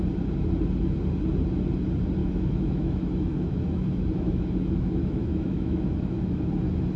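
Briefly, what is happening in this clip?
Running noise of a rail vehicle heard from on board: a continuous rumble of wheels on track with a low steady hum.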